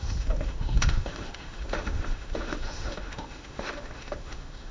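Boots stepping down the aluminium rungs of a wooden ladder: scattered knocks and light metal clinks about once a second, over a low rumble.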